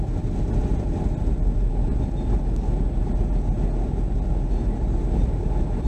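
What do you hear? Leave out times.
Chicago CTA Orange Line rapid-transit train running along the track, a steady low rumble of wheels and running gear heard from inside the car.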